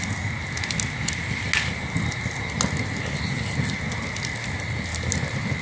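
Wood fire burning in a metal fire pit, crackling faintly with scattered small snaps, one sharp pop about two seconds in and a smaller pop about a second later.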